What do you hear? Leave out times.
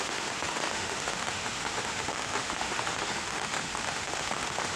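Steady monsoon rain falling, a dense even hiss with many separate drop hits ticking through it.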